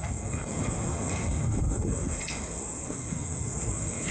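Insects trilling steadily in a high, unbroken drone over low rumbling background noise, with a couple of faint clicks.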